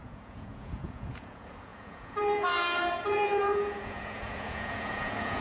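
CrossCountry Voyager diesel train sounding its horn, a loud call of changing notes about a second and a half long, a little over one and a half seconds in. The rumble and rush of the train grow steadily louder as it approaches at speed.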